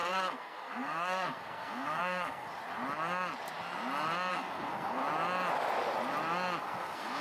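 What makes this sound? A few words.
steam locomotive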